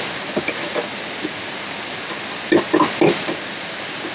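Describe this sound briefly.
Several light clicks and knocks of metal hardware being handled as a copper-heatpipe tower CPU cooler is set onto a motherboard.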